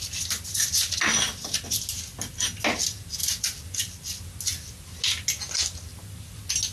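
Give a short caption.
Small brass lamp-socket parts clicking and clinking faintly as they are handled and fitted together by hand.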